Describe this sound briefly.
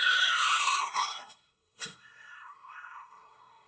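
A cat caterwauling: a few short cries.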